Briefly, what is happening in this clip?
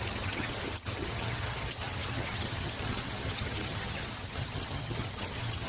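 Heavy rain pouring onto floodwater running across a street: a steady, even hiss.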